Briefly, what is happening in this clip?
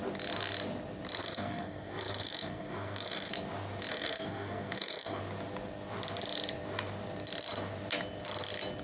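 Air rifle scope's adjustment turret being turned with a flat-blade screwdriver.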